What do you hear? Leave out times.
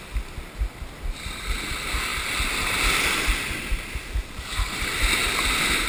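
Small waves breaking and washing up a sandy beach.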